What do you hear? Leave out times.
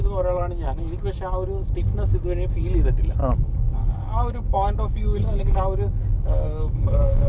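A man talking, heard inside a moving car's cabin over the steady low rumble of road and engine noise from the Ford EcoSport diesel.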